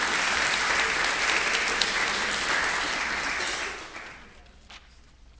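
Audience applauding; the clapping dies away about three and a half seconds in.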